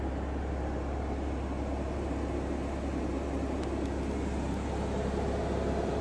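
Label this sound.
vehicle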